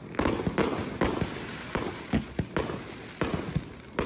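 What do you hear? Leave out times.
Aerial fireworks display: shells bursting in a dense, irregular series of bangs over a steady hiss and crackle.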